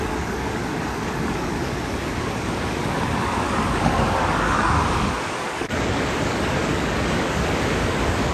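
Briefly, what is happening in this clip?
Steady rushing noise of falling water from the Ausable River's waterfalls.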